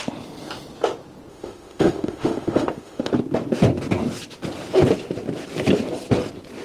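Handling noises at a car's engine bay: a few sharp clicks, then a run of irregular soft knocks, scrapes and low thuds as a large cardboard box is set down and shifted across the engine bay.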